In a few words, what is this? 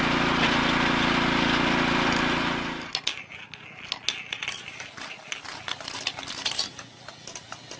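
engine; marble machine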